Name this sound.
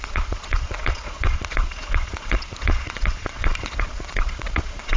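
footsteps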